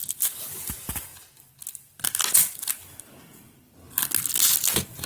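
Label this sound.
plastic wrap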